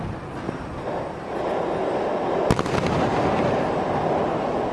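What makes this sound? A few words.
fireworks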